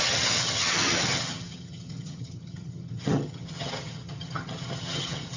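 Packaging around a purse rustling and crinkling as it is pulled off, loud for about two seconds, then quieter with a single knock about three seconds in.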